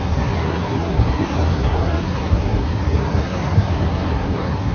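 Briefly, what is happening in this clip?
Ocean surf breaking and washing up the beach: a steady, even hiss of waves with a low rumble underneath.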